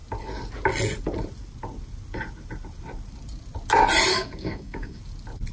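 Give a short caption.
Chef's knife chopping green chili peppers on a wooden cutting board: irregular knocks of the blade on the board, with several sharper, louder strikes scattered through.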